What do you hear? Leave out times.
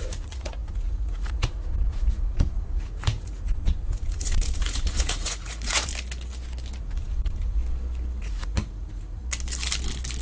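Foil trading-card pack wrappers crinkling and tearing in irregular bursts, with cards being thumbed through by hand between them, over a steady low hum.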